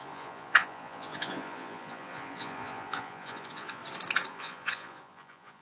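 Fingers unscrewing a 3D-printed plastic locking nut from a combination lock's central axle: faint rubbing and scraping with scattered small clicks, fading out about five seconds in.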